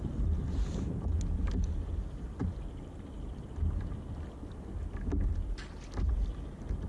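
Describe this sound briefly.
Wind buffeting the microphone and water slapping against a kayak hull, a steady low rumble broken by scattered sharp clicks and knocks.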